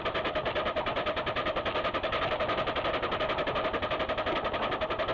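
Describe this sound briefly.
Double-headed miniature steam train running, heard from an open passenger carriage: a fast, even rhythmic beat of the locomotives and wheels on the track.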